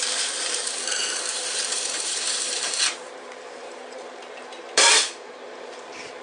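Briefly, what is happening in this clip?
Stick (arc) welding on a steel-tube motorcycle rear frame.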